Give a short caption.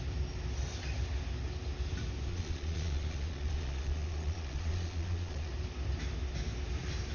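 A train's cars rolling by on the rails: a steady, heavy low rumble with a constant hum, and a few brief high-pitched wheel sounds along the way.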